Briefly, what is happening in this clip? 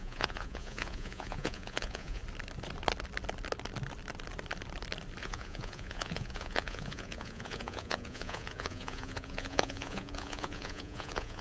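Steady rain, with a dense, crackling patter of drops striking a close surface over a low rumble.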